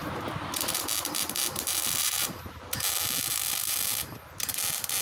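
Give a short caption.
Electric arc welding on a bus's sheet-metal wheel-arch panel.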